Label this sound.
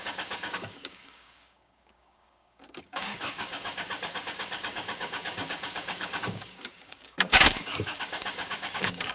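car starter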